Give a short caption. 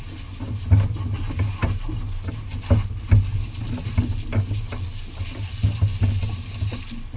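Aboard a center-console fishing boat at sea: a low steady rumble with frequent scattered knocks and rattles.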